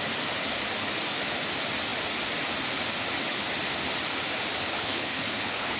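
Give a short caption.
Waterfall pouring over a rock ledge into a pool: a steady, loud rush of falling water with a bright hiss and no let-up.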